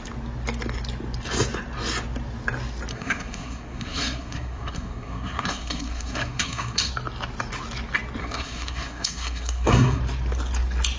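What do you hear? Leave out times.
A metal spoon scraping and clinking against braised beef marrow bones and the plate, with close-up chewing and biting of the soft marrow.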